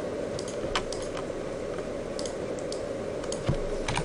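Scattered light clicks of a computer mouse and keyboard, about a dozen in all, with a sharper click near the end, over a faint steady low hum.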